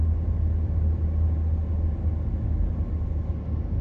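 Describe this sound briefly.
Steady road and engine noise inside a moving car's cabin at road speed: an even low rumble of tyres and engine.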